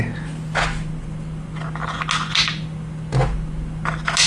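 Wooden blocks of a packing puzzle knocking and clicking against each other and the wooden box as they are slid and pressed into place. A few separate clacks, a quick pair about two and a half seconds in, and the sharpest one near the end.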